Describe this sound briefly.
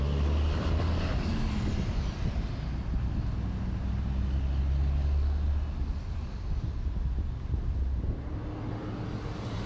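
Road traffic at an intersection.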